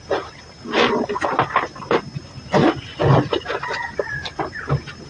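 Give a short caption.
Irregular short knocks and rustles of a bag and its contents being handled and packed, with farm fowl calling faintly in the background.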